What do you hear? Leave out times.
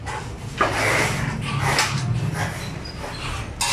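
A hand plastering tool scraping and rubbing over cement mortar on concrete stair steps, in repeated irregular strokes.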